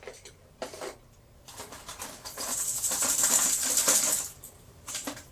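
Hard plastic fishing lures and their hooks clinking and rattling as they are handled: a few separate clicks, then a dense clatter lasting about two and a half seconds.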